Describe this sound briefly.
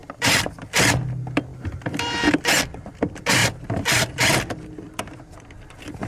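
Short scrapes and clicks of small metal fasteners and clips being worked by hand behind the brake pedal while the brake booster is secured from inside the footwell.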